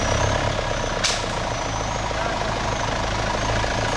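Off-road 4x4 truck's engine idling steadily, with a sharp click about a second in and a faint high chirp repeating roughly once a second.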